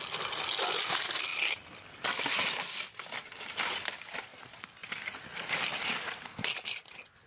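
Foam and plastic pieces of a wrecked RC plane crunching and crackling under a child's bicycle tyres, in irregular bursts.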